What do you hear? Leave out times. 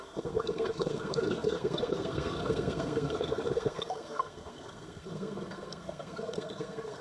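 Scuba diver breathing through a demand regulator underwater.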